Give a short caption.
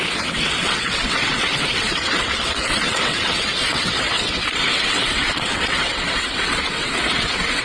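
Bicycle tyres rolling over a gravel trail: a steady crackling rustle with many small ticks from the stones.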